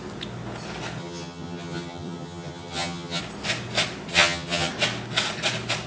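Hands rustling and crumbling dry, fibrous potting material between the fingers and into a glass jar: a run of short crackly rustles over a steady low hum.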